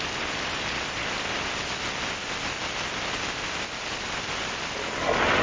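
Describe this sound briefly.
Steady rush of wind and road noise from a moving motorcycle.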